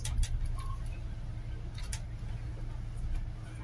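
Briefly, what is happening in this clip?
Steady low rumble of a city bus's engine heard inside the passenger cabin, with scattered sharp clicks and knocks.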